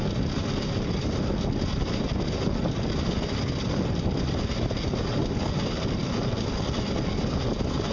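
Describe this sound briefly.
Solar-electric and pedal-powered boat under way: a steady running hum with a faint high whine over water and drivetrain noise.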